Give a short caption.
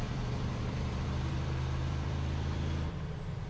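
Peterbilt semi truck's diesel engine and road noise heard from inside the cab while driving, a steady low drone.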